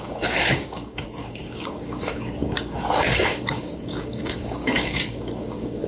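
A person eating chicken close to the microphone: irregular crunchy bites and chewing, with the loudest crunch about halfway through.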